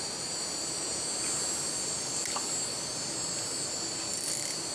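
Steady chorus of crickets trilling on an even, high pitch, with one sharp faint click about two and a half seconds in.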